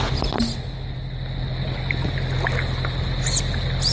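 Steady rush of a shallow mountain creek flowing, with a low rumble under it; a quick cluster of sharp clicks sounds in the first second.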